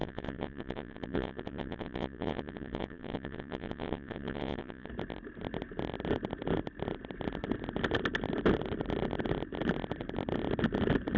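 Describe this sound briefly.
Mountain bike ridden fast over a rough forest dirt trail, heard through a bike-mounted camera: a continuous clattering of rattles and knocks from the bike and mount jolting over the ground, mixed with tyre and wind noise.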